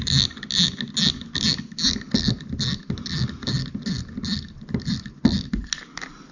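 Front drag knob of a Shimano Nasci spinning reel being turned onto the spool, clicking steadily about four to five times a second and stopping about five seconds in.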